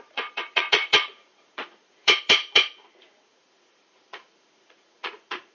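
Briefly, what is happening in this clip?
Hard knocks and clicks against a blender jar as donut holes are tipped in from a bowl.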